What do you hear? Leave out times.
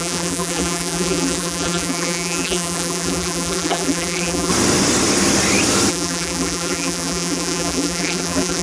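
Steady outdoor background of insects chirping over a low hum.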